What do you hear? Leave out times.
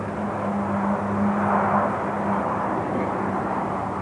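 Alco DL531 (830 class) diesel locomotive running light engine at low speed, its engine a steady low drone.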